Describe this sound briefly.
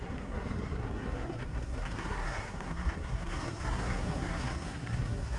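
Wind buffeting an action camera's microphone as a skier runs fast down a groomed piste, with the hiss of skis sliding on the snow. The rumble dips briefly a few times.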